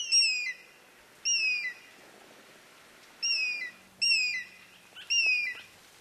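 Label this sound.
eagle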